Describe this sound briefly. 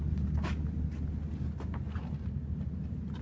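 Irregular footsteps and short clicks over a steady low rumble.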